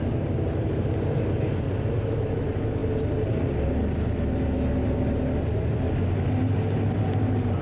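Inside a LiAZ-4292.60 city bus on the move: the engine and drivetrain give a steady low drone, mixed with tyre and road noise, and a light click about three seconds in.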